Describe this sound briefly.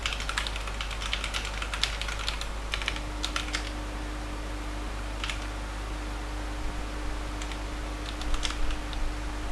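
Typing on a computer keyboard: irregular bursts of key clicks.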